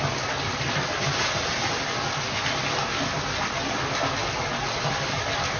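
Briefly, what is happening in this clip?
A steady rushing noise, even throughout.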